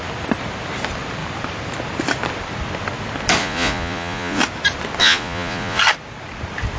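Scattered light clicks and knocks of a stainless tumbler and small tableware being set down and handled on a wire-mesh grill table, over a steady hiss. A cluster of knocks comes past the middle, the last the loudest, after which the hiss drops away.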